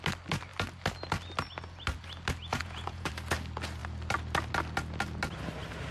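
A machete blade beating a harvested insect nest comb on its branch, a quick run of sharp knocks at about four a second that knocks the brood out. The knocking stops shortly before the end.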